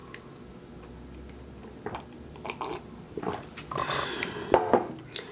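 A person drinking from a mug: quiet sipping and swallowing with small mouth clicks, busier about four to five seconds in.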